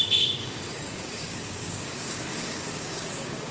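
A quick series of high-pitched beeps, about four a second, that stops less than half a second in, followed by a steady background hum.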